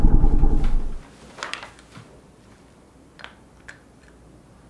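A monster's low, rough, pulsing growl answers from under the bed and fades out about a second in, followed by a few faint soft ticks and rustles.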